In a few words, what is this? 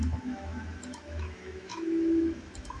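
computer mouse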